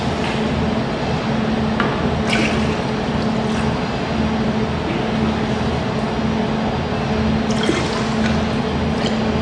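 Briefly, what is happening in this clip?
Water poured from a container into the open reservoir of an industrial water chiller, running and splashing over the metal cooling coil inside, with irregular splashes. A steady machine hum runs underneath.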